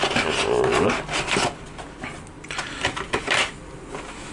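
Cardboard watch box being opened and handled: card sliding and rubbing with short scraping strokes, then a sharp tap about three and a half seconds in as the watch on its cushion is lifted out.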